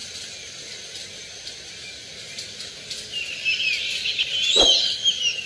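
Red-fan parrots (hawk-headed parrots) giving a burst of chattering, gliding calls that starts about halfway through and is loudest near the end, over a steady background hiss. A single sharp knock is heard near the end.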